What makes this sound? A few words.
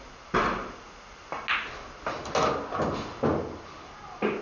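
pool balls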